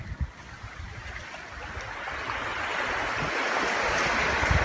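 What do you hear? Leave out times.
Small sea waves washing onto a sandy beach.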